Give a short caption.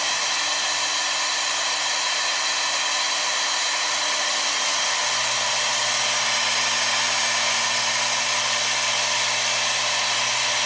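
CNC woodworking machine running its router spindle and cutting into a turned wooden spindle: a loud, steady machine whine over a constant low hum.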